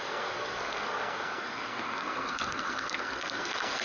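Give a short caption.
Stream water running steadily, a rushing hiss, with a few light clicks and taps scattered through.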